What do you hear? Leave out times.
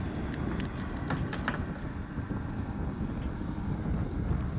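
Wind buffeting the microphone: a loud, uneven low rumble, with a few faint knocks.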